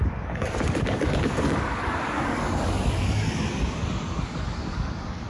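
A car drives over the railroad crossing and passes close by. Its tyres clatter several times over the rails in the first two seconds, then the tyre and engine noise fades away.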